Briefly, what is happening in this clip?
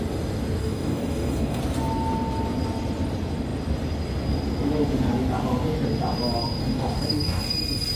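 State Railway of Thailand passenger train rolling along a station platform.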